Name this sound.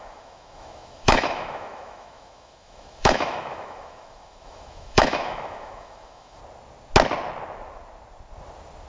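pistol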